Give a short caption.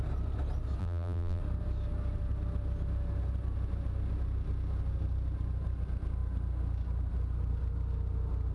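Super Decathlon's four-cylinder Lycoming engine and propeller running at low power, heard from inside the cockpit as the plane rolls along the runway.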